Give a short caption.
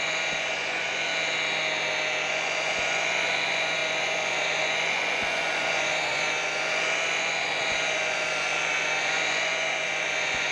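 Electric rotary polisher with an orange foam pad running at low speed on plexiglass with polishing compound.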